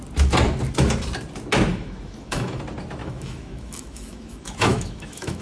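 Wooden louvered wardrobe doors being handled and swung open: several knocks and rattles, the loudest about one and a half seconds in, and another about four and a half seconds in.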